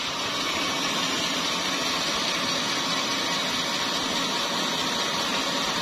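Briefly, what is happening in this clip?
Sawmill saw cutting a small-leaved acacia log into boards.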